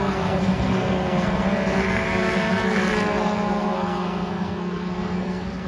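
Several dirt-track stock cars' engines running together as the cars circle the track, a steady blend of engine notes that eases off slightly toward the end.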